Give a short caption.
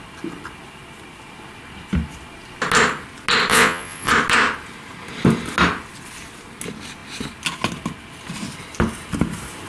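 Sharp metal knocks and clanks as an old hammer drill's parts and hand tools are worked on a workbench.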